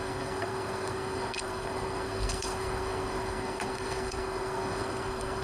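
A few faint, sharp ticks and clicks of small metal hotend parts being handled as a 3D printer nozzle is threaded by hand into its heater block, over a steady faint hum.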